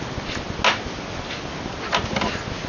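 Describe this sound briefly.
Irregular light clicks of a latch tool against the metal needles of a knitting machine's needle bed, as stitches are bound off one by one in a chain bind-off.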